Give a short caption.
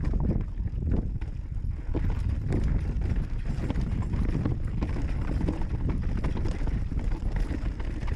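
Mountain bike descending rock and dirt trail, heard from a chest-mounted camera: a steady low rumble from the tyres and the moving air, with constant rapid rattling and clattering from the bike over the rough ground.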